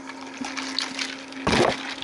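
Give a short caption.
Soft sipping of a fountain soda through a straw in a plastic-lidded cup, over a faint steady hum.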